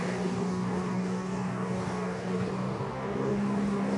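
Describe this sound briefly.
Personal watercraft engine running hard to drive a flyboard's water jet, its pitch shifting slightly with the throttle, over a steady hiss of rushing water.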